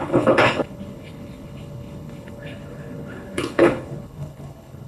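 Metal GX16 connector parts clicking and rattling as they are handled. There is a cluster of sharp clicks in the first second and another pair just before four seconds in, with quiet between.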